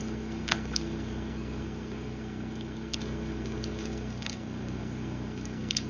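Ladle stirring thick soup in a crock pot: faint wet squelching with a few light clicks of the ladle against the pot, over a steady low hum.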